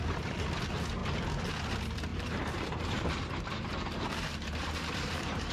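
Heavy excavator's diesel engine running under a steady low hum while a car body is crushed and torn apart, with dense crunching and cracking of metal and glass.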